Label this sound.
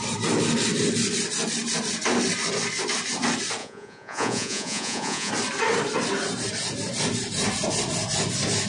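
chipping hammer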